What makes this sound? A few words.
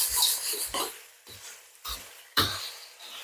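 spatula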